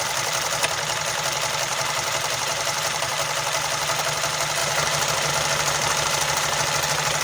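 Electric Olimpia multi-stitch domestic sewing machine running steadily at speed, stitching through a band of fabric; it sounds very good.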